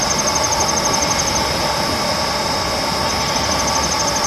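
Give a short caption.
Night insect chorus.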